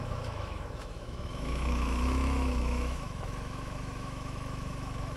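Motorcycle engine running under throttle, revved harder for about a second and a half starting one and a half seconds in, then easing back to a steadier run.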